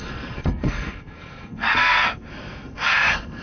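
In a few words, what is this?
breathing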